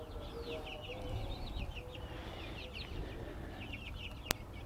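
Young kampung chickens peeping: many short, falling high chirps in quick succession, with a single sharp click about four and a half seconds in.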